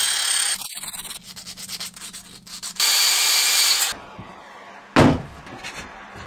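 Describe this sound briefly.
Small power tools spinning abrasive nylon wheels against wood: a rotary tool and a cordless drill, running with a steady whine that changes pitch and stops and restarts several times.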